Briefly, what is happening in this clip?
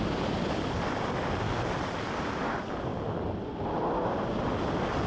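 Airflow of a paraglider in flight rushing over an action camera's microphone.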